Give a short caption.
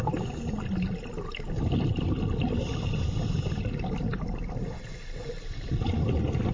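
Scuba diver's regulator breathing heard underwater.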